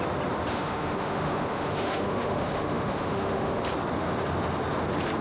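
Insects chirping in a steady, high, rapidly pulsing trill, with a few soft clicks of footsteps on a dirt trail.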